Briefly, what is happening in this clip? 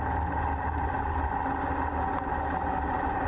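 Motorcycle engine running steadily at road speed, heard from a camera mounted on the moving bike, with a constant rush of wind and road noise.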